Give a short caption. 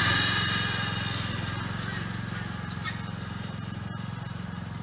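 Riding lawn mower engine running steadily under load as it tows a trailer, slowly fading as it moves away.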